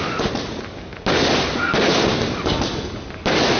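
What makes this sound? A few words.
bangs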